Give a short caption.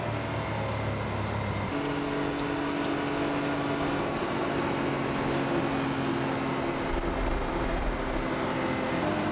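A vehicle's engine and exhaust droning at a steady pitch while under way.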